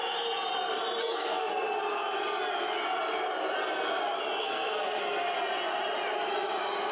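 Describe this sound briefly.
Boxing arena crowd shouting and cheering, a loud, dense mass of overlapping voices that runs on without a break.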